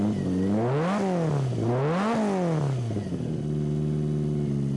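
1983 Donkervoort S7's dual-overhead-cam, four-valves-per-cylinder engine, heard through its side-exit exhaust, revved twice in quick succession, each rev climbing and dropping back, then settling to a steady idle.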